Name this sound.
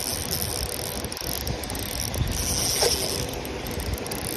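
fishing reel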